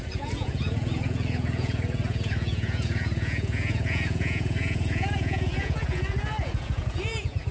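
A small motorcycle engine running close by with a steady low rumble that turns into an uneven throb over the last two seconds, with people talking over it.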